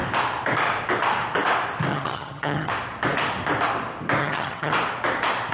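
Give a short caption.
Table tennis rally: the ping-pong ball clicks quickly back and forth off two paddles and the table in a continuous run of hits.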